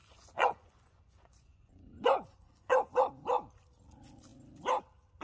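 Dog barking: seven short, sharp barks, a lone one, then a cluster of four in quick succession, then two more near the end.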